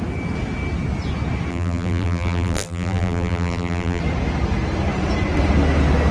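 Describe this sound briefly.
Packaged rooftop HVAC unit running fan-only with the cooling switched off.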